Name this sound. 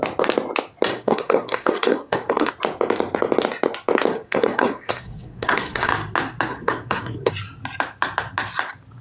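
tapping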